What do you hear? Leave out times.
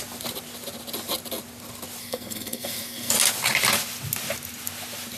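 Pencil and brush scratching and brushing across watercolour paper, with scattered sharp knocks and clicks of tools on the table. A faint steady hum runs underneath.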